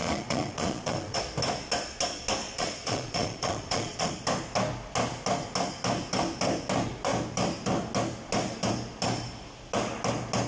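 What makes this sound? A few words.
body hammer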